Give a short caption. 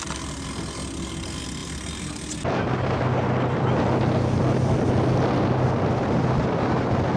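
Motorboat under way.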